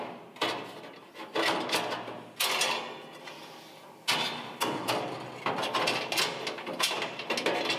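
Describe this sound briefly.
Metal flame tamers clanking against the steel firebox of a gas grill as they are slid over the burners and dropped into their notches. It is a run of sharp metal knocks and scrapes, each ringing briefly.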